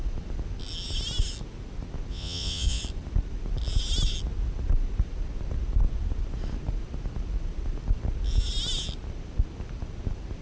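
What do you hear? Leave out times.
Wind buffeting the microphone with a low, uneven rumble.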